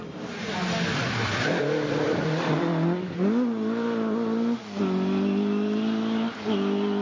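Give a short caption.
Historic rally cars' engines revving hard through a corner, the pitch climbing and dropping again and again with the gear changes as car after car goes through.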